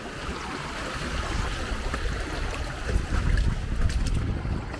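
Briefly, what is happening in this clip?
Surf washing up on a sandy beach, with wind buffeting the microphone.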